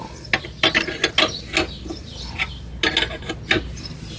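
Irregular metal clicks and clinks of a wrench turning and tightening the clamp screw of a tractor-tyre bead breaker press, fixing it onto the wheel rim.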